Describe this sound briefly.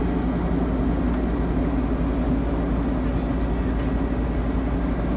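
Steady drone of an idling diesel semi-truck engine, an even hum that holds one pitch without revving.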